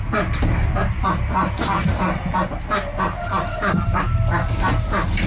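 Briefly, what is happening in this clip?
Brown laying hens clucking.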